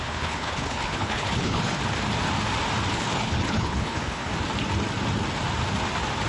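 Steady rain falling, with a low rumble of thunder underneath. A brief louder low thump comes near the end.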